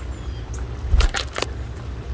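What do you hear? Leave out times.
Sharp taps and clicks of a female northern cardinal pecking and cracking seeds on a wooden board.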